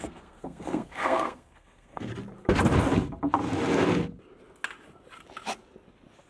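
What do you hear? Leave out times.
Wooden boards being handled.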